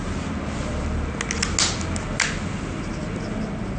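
Whiteboard marker tapping and clicking against the board while writing: a few faint ticks, then two sharp clicks about half a second apart around the middle.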